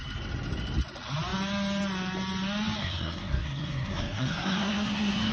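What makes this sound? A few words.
small engine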